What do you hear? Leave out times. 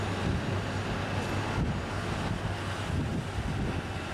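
Jet engines of an Air Berlin Boeing 737-800 running on the runway, a loud steady noise with a low hum underneath.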